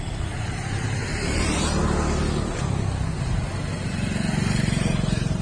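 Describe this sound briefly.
Motorbikes riding past on the road, engine and tyre noise swelling as each one goes by.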